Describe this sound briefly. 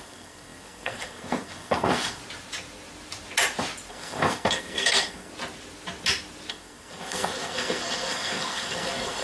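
Wooden panels and fittings of a flat-pack shelving unit being handled and fitted together: scattered knocks and clicks.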